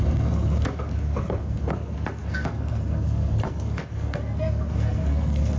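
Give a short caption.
A knife chopping food on a wooden chopping block: irregular sharp knocks, thickest in the first two-thirds, over a steady low rumble.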